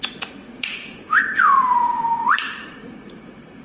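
A single clear whistle: a quick upward flick, then a note that swoops down and holds steady for about a second before sweeping sharply back up. A couple of short clicks come just before it.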